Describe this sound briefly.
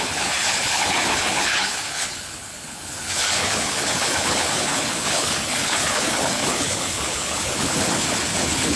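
High-pressure washer jet spraying a car's body panels and wheel arch.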